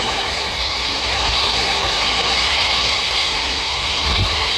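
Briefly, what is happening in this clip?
Freight wagons rolling past on the rails with a steady rumbling wheel noise.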